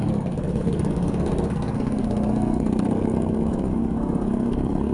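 Honda Bros 160's air-cooled single-cylinder engine running steadily at a cruise through a straight-through exhaust, heard from on the bike with wind rush over it.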